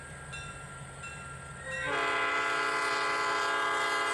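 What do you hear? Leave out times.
Locomotive air horn blowing two long blasts and a short one.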